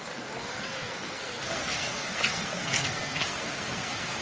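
Four sharp taps or knocks about half a second apart, the middle two loudest, over a steady background hiss.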